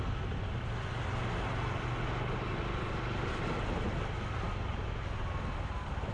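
Honda Super Cub C125's single-cylinder four-stroke engine and exhaust running steadily while riding, with wind and road noise over the camera.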